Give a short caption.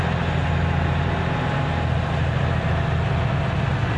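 Massey Ferguson 7726 tractor's diesel engine pulling hard under full load as it drags a weight-transfer pulling sled.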